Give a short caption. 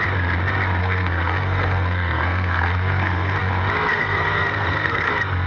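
V8 sprint car engine heard from inside the cockpit as the car laps a dirt oval, loud throughout.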